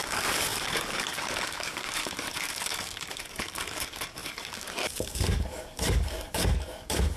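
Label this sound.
knife chopping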